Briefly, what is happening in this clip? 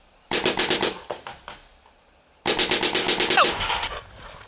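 2002 Warped Sportz Dark Angel LCD electropneumatic paintball marker firing rapid strings of shots.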